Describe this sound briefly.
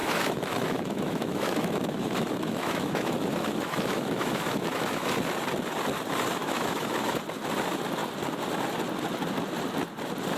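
Wind rushing over the microphone from a moving car, mixed with its tyre and road noise: a loud, steady rush with no breaks.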